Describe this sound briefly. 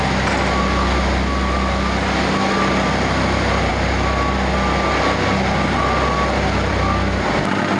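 Diesel paving equipment running.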